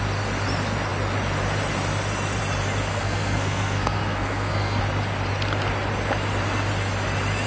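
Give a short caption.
Flowing river water making a steady, even rushing noise, with a constant low hum underneath.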